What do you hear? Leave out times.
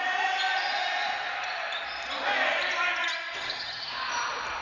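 Live basketball game in a gymnasium: many voices calling and talking over each other, with a basketball bouncing on the hardwood floor, all echoing in the large hall.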